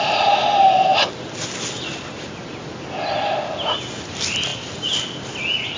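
Two long drawn-out animal calls, the first louder and about a second long, the second shorter about three seconds in, followed by a few short bird chirps near the end.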